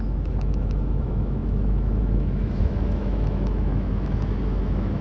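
Boat motor running steadily at trolling speed, a low even hum under wind and water noise, with a few faint clicks.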